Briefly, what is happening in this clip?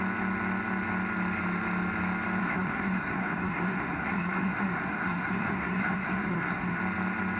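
Multirotor tricopter's electric motors and propellers whining steadily in level flight, heard through the aircraft's own onboard camera.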